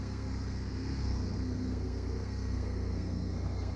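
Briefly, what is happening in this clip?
ATV engine running steadily while riding over a gravel track.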